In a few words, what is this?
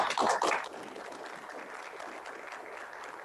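lectern handling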